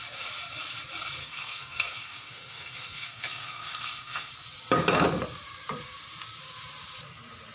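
Vegetables and nuts sizzling in butter in a wok while being stirred and tossed with a wooden spatula, with one louder knock about four and a half seconds in. The sizzle drops away near the end.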